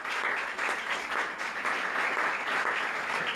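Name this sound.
applause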